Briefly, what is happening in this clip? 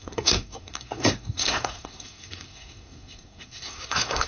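Glossy slime being squished and stretched by hand, giving an irregular run of sharp, sticky crackles and pops.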